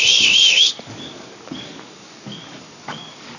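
A person whistles a warbling, trilling high note for about a second, calling the dog. Faint short high chirps follow, repeating several times.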